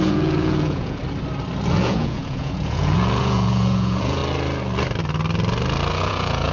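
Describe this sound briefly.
Formula Offroad hillclimb buggy's engine revving hard under load on a steep dirt climb, its pitch rising and falling over and over.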